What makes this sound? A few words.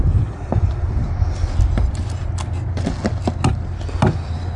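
wood striking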